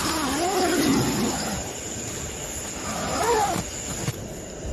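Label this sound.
fan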